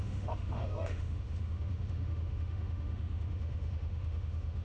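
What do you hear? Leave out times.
Honda Talon side-by-side's parallel-twin engine running at low speed.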